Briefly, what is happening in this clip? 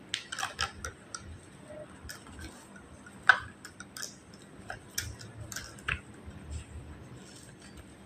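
Beaded flower stems being handled and adjusted in a plastic pot, the beads giving scattered light clicks and rattles against each other and the pot.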